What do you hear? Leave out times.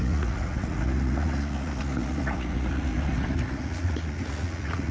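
An off-road Jeep's engine working through a rock obstacle, its low note swelling and easing off as the throttle comes on and off.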